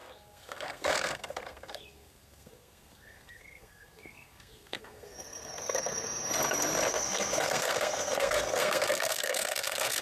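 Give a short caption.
Twin-shaft shredder's steel cutter discs crunching through a plastic RC car body and its wiring.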